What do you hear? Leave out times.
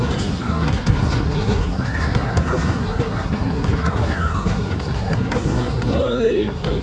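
Fairground ambience: a steady low rumble with scattered voices over it.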